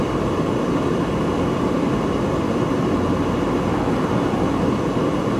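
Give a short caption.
Steady road and engine noise heard from inside a moving car in traffic.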